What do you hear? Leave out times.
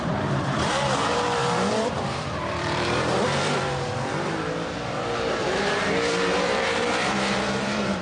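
Two drift cars in a tandem run, engines revving high and swinging up and down in pitch as they slide through the corners, over a constant tyre squeal.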